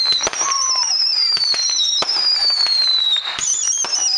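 Fireworks going off, with many sharp bangs and pops over a loud high whistle that slides slowly down in pitch and jumps back up twice: whistling effects from consumer fireworks.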